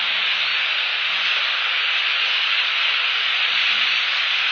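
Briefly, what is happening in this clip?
Steady rain falling, a dense, even hiss without a break.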